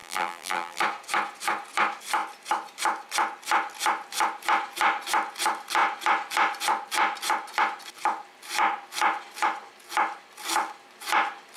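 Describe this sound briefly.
Chef's knife finely shredding cabbage on a plastic cutting board.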